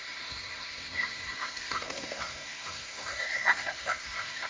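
Canada goose honking over and over in short calls over a steady background hiss, with one sharp, louder call about two-thirds of the way through.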